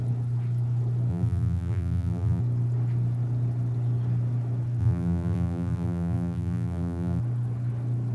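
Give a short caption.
Steady low hum of a small pond water pump, with water bubbling lightly over it.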